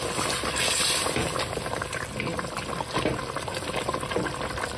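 A lamb curry bubbling at a simmer in a steel pot on medium-high heat while a wooden spoon stirs through the thick gravy, with a few short clicks and plops.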